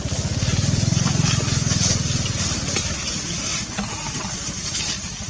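A small engine running at a low, even putter, strong at first, easing about three seconds in and picking up again near the end, over a steady high hiss. The sound cuts out completely for a moment just before the end.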